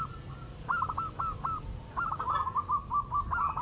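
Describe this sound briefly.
Zebra dove (perkutut) cooing: three runs of quick staccato notes, the last run the longest.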